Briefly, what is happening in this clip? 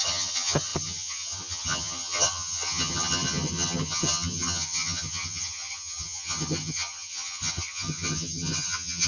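Horse-drawn hay rake working through dry hay: a steady rustling hiss of tines sweeping the hay, with rattling clicks from the rake's metal frame and the thud of the horses' hooves.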